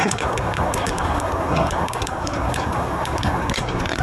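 Footsteps on a dry dirt and forest-litter path: scattered sharp crunches and clicks, two or three a second at uneven spacing, over a low steady rumble from the moving microphone.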